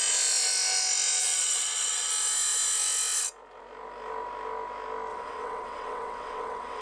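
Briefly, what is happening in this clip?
Electric bench grinder running with a steady whine while a steel lawnmower blade is held against its stone, giving a loud hissing grind that breaks off briefly several times as the blade is lifted and set again. The dull blade is being sharpened along its factory bevel.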